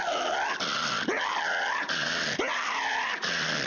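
Deathcore snarl vocals: a run of harsh, raspy snarled syllables, about two a second, that sound like a ravenous pit bull chewing on meat.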